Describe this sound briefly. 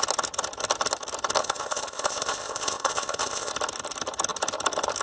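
Rapid, steady clicking of a stereo receiver's push-button switches being worked over and over to spread DeoxIT contact cleaner through their contacts.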